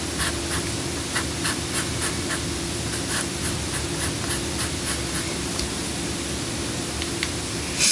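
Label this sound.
paintbrush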